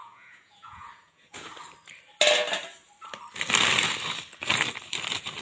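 Plastic sacks and bags rustling and crackling loudly as they are rummaged through and handled, starting about two and a half seconds in.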